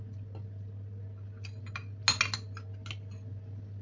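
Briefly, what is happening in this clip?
A steel spoon clinks and scrapes against ceramic plates and a bowl as curry is served: a handful of sharp clinks.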